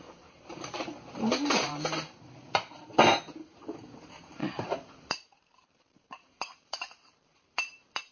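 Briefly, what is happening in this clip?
Metal spoon clinking and scraping against ceramic bowls as grated coconut is scooped from one bowl into another, ending in a string of short, sharp clinks.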